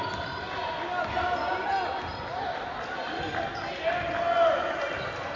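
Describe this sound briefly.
Basketball bouncing on a hardwood gym floor under the echoing chatter of spectators and players in a large gym.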